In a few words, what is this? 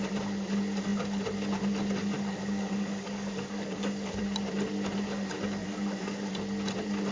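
washing machine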